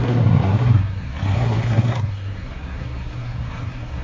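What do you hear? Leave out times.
Small lathe spinning a white buffing wheel, with a low motor hum and a rushing friction noise while it is worked by hand.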